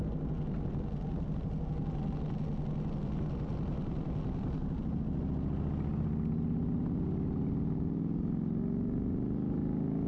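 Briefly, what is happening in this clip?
Harley-Davidson Ultra's V-twin engine running at highway speed under wind rush.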